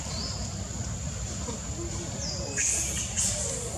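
Forest ambience: several short rising bird chirps, the loudest about three seconds in, over a steady high tone and a low rumble.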